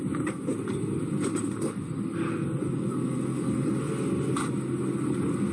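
A motor vehicle's engine running close by, a steady low rumble with no break.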